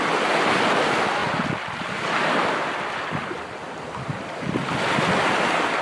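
Small waves washing onto a pebbly beach, the surf noise swelling and falling back about three times, every two to three seconds, with some wind on the microphone.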